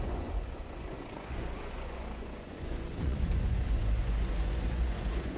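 Helicopter hovering overhead, a steady rotor and engine noise heavy in the low end, growing louder about two and a half seconds in.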